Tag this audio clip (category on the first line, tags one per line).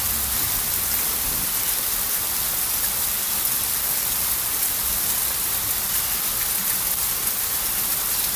Soundscapes > Nature
field-recording
nature
rain
storm
thunder
thunderstorm
weather
wind